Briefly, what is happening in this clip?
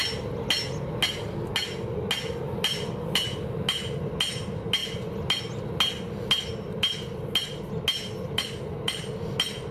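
Hand hammer forging a hot railroad spike on a steel anvil.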